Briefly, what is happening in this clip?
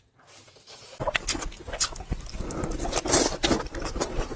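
Close-miked chewing and mouth sounds of someone eating chicken and rice by hand, soft and scattered.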